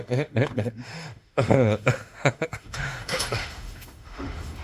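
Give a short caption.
A man and a woman laughing, in short repeated bursts.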